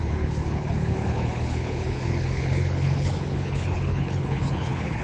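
Road traffic: a motor vehicle's engine running close by as a steady low hum.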